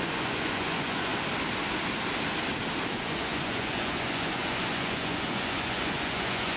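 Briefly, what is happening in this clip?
Chagrin Falls in heavy, muddy high water: a loud, steady rush of water pouring over the ledge and crashing into the pool below, unchanging throughout.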